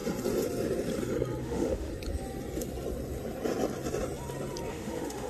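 Handheld butane torch burning steadily, a continuous low rushing flame noise as it is played onto the grate of a small charcoal bucket grill.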